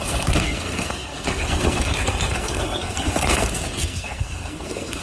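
Feral pigeons flapping their wings, with two sharper wing claps, about half a second in and again nearly three and a half seconds in.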